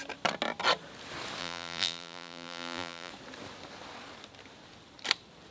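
Rustling of a camouflage suit and handling noise as the wearer moves: a cluster of scratchy clicks about half a second in, then single sharp clicks about one and a half seconds in and near the end.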